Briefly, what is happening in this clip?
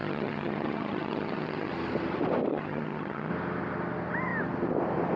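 Cub Cadet ZTS1 zero-turn mower's engine running steadily at a distance as it mows tall grass and weeds.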